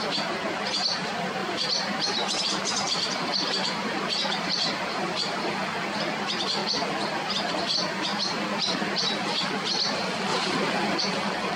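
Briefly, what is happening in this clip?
Barn swallows twittering, faintly.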